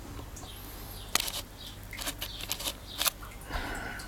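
A few sharp clicks and taps, the loudest about one and a half seconds in and again near three and a half seconds, over a faint steady background: handling noise from the camera as it is zoomed in.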